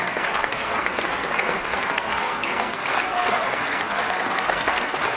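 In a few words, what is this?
audience applause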